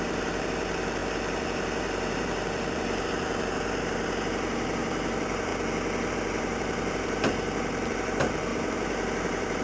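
Vermeer SC60TX stump grinder's engine idling steadily, with two short clicks about seven and a half and eight and a half seconds in.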